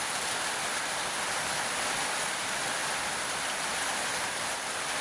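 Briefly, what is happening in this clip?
Heavy rain pouring steadily, a dense even hiss.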